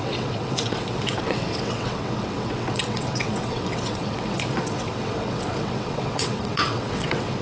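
Close-up chewing of fries, with soft wet mouth clicks and smacks; a couple of sharper clicks shortly before the end.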